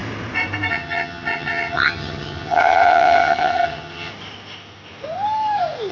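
Horn-like toots: a quick run of short beeps, then a steady horn tone lasting about a second, which is the loudest sound. Near the end comes a call that rises and then falls in pitch.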